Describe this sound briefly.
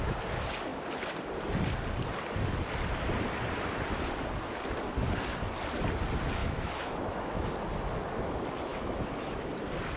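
Wind buffeting the microphone with heavy low gusts, over the steady wash of breaking surf in the shallows.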